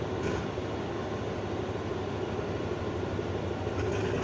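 Diesel-electric locomotive idling at a station platform, a steady low hum. About three and a half seconds in there is a short, louder noisy burst.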